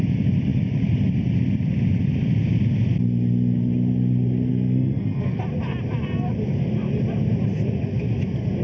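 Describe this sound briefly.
Motorcycle engines running as bikes ride slowly past, a loud steady rumble that shifts in level a few times.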